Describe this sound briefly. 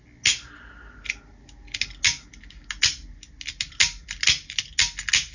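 Toggle Tools Mini multi-tool's slide-and-pop mechanism clicking as the tool selector is slid and the tools are popped up and pulled back down.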